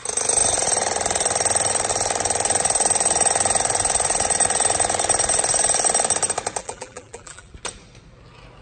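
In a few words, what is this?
jackhammer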